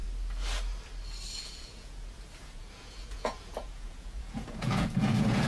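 A Land Rover 110 back door being shifted on a concrete garage floor: a couple of light clicks, then a rough scrape lasting about a second and a half, starting near the end.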